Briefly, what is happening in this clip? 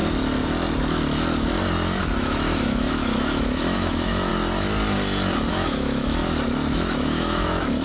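Enduro motorcycle engine running hard as it is ridden over rocky ground, its revs rising and falling again and again.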